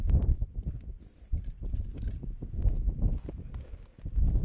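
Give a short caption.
Wind buffeting the microphone in irregular gusts of low rumble.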